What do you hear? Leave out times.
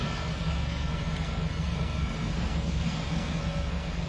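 Jet airliner's engines at taxi power.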